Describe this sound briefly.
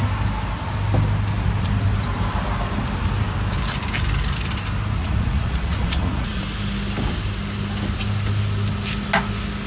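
Light rattling and a few sharp clicks as mountain bikes are handled and lifted into a wooden rack in the back of a cargo van, over a steady low hum.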